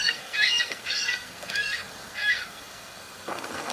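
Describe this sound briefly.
A gull calling.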